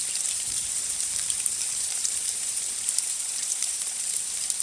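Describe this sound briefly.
Rain falling steadily: a fine, even hiss with scattered drop ticks, growing slowly fainter.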